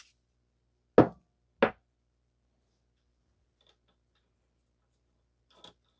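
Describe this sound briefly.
A knock.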